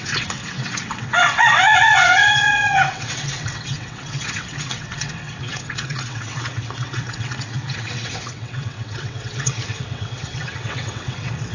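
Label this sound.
rooster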